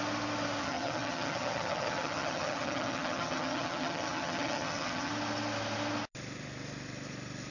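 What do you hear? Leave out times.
Motor grader's diesel engine running steadily under load as its scarifier rips up the old gravel road surface.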